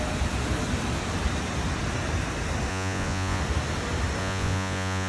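Man-made waterfall cascading over rock ledges into a lagoon: a steady rush of falling water, with a low rumble underneath.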